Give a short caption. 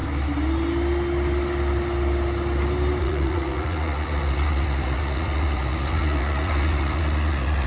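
Caterpillar 320B hydraulic excavator's diesel engine running steadily under load as it digs and loads a dump truck, with short whines from the hydraulics gliding up and down.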